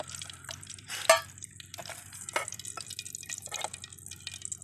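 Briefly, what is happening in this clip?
A metal ladle clinking and scraping against a metal cooking pan as fried mango pieces are scooped out, a string of sharp, irregular clinks.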